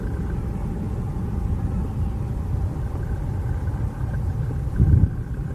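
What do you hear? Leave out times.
Boeing 737-700's CFM56-7B turbofan engines giving a steady low rumble as the airliner climbs away after takeoff, easing slightly as it recedes.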